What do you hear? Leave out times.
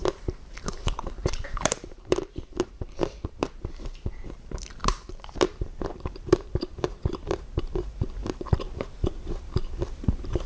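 Close-miked biting and chewing of gummy and jelly candy: a dense, irregular run of small clicks and crunches.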